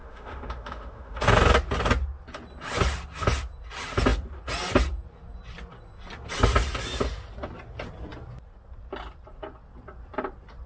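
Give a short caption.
Cordless screwdriver running in short bursts on a bolt.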